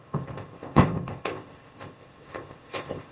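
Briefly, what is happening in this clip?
A few scattered knocks and bumps as a large flat-screen TV on its stand is handled and turned around on a TV cabinet.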